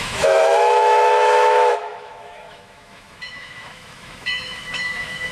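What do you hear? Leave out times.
Steam locomotive CPR 2024 sounding its chime whistle as it passes.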